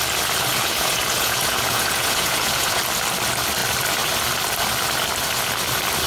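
Banana flower fritters deep-frying in hot oil: a faint, steady sizzle with tiny scattered crackles, cutting off abruptly near the end.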